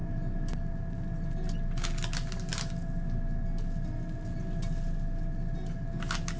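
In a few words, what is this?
machine hum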